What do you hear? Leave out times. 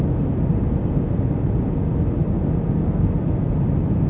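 Airliner cabin noise in flight: the steady rushing drone of engines and airflow.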